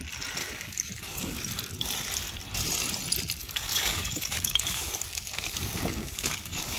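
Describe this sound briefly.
Loose scree crunching and clattering under hiking boots on a steep descent, with small stones sliding and chinking against each other in a continuous rush of clicks.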